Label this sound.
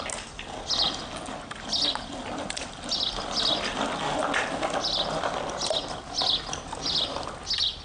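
bird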